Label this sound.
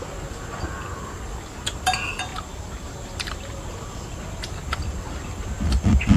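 cutlery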